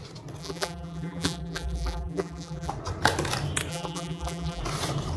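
Cardboard product box being handled and opened: the inner paperboard tray slides out of its sleeve with a run of small clicks, taps and rustles.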